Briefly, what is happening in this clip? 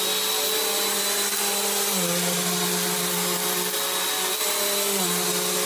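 Bissell compact upright vacuum cleaner running on a thick shag rug.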